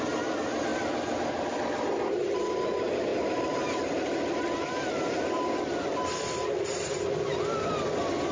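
Heavy diesel truck engine running steadily. Short beeps repeat from about two seconds in, and two brief air hisses come near the end.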